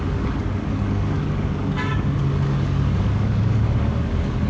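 Street traffic noise: a steady low hum with one short horn toot about two seconds in.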